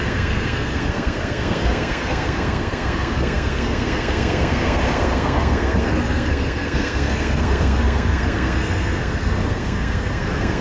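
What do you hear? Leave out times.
FS D.245 diesel shunting locomotive's engine running as it shunts a rake of Intercity coaches.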